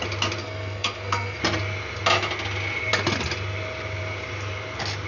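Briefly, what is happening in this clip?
A ladle and other metal utensils clinking and knocking against an aluminium pressure cooker and a steel pan, in scattered single strikes.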